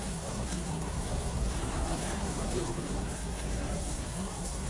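Steady rush of water with no distinct events, over a low steady hum.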